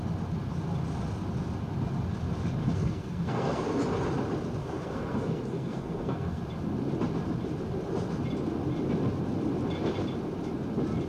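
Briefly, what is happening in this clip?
Diesel multiple unit running at speed, heard from the driver's cab.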